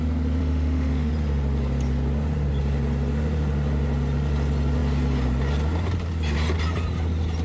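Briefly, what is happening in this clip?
Heavy diesel engine of earthmoving machinery running hard, its pitch rising and falling repeatedly as the revs change under load.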